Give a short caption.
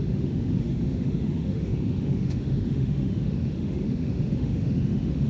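Steady low rumble inside the cabin of a jet airliner on its descent to land: engine and airflow noise.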